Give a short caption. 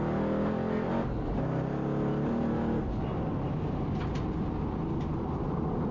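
Supercharged LS7 V8 of a Holden VF Commodore race car at full racing pace, heard from inside the cabin. The revs climb and break off again and again through upshifts, and fall away under braking.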